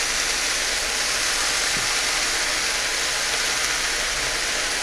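Freshly washed spinach sizzling steadily in a hot frying pan with butter, onions and garlic: the water on the leaves hissing as it hits the hot fat.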